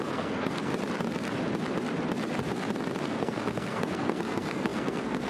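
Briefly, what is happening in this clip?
Aerial fireworks display: a dense, unbroken barrage of shell bursts and crackle, many bangs in quick succession throughout.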